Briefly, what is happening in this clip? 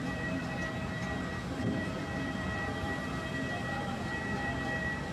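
Steady machine drone with a constant high-pitched whine over a low hum, typical of engines or ground power equipment running on an airport apron.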